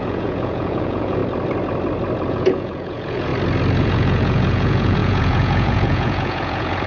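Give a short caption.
Ford Power Stroke turbo-diesel V8 idling with its stock high-pressure oil crossover lines, with the diesel knock at idle.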